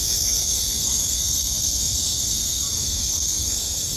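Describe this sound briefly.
A steady high-pitched chorus of insects droning without a break, over a constant low rumble.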